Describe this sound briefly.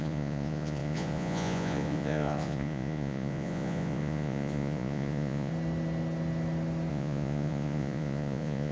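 Steady, loud hum of glassblowing studio furnace and glory-hole blowers running.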